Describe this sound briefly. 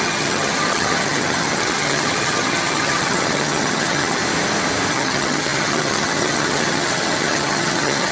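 CNC router spindle running steadily as it cuts an aluminum composite panel, a continuous even machining noise.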